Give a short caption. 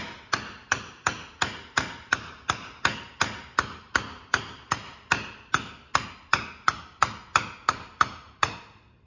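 Hammer blows driving the old oil seals out of a tractor PTO gearbox cover held in a bench vise.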